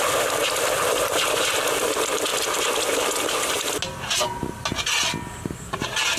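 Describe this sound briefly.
Hot oil sizzling steadily in a wok as red chilli sauce is poured onto fried onions and garlic.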